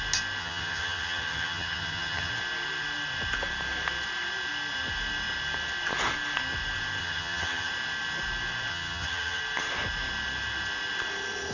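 TIG welding arc burning steadily on a cast steel seam: a steady high whine over a hiss, with a couple of brief sharp ticks. It cuts off near the end as the arc is stopped.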